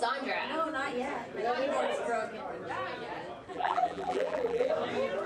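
People chatting between songs, voices overlapping in casual conversation.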